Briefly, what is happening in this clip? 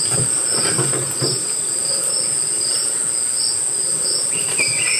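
Forest insects: a steady high-pitched buzz and a rapidly pulsing cricket chirp, joined by a few short, higher chirps here and there.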